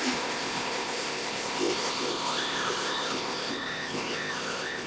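Creality CR-10S 3D printer running a print: a steady whir, joined from about halfway by short whining stepper-motor tones that step up and down in pitch as the print head moves.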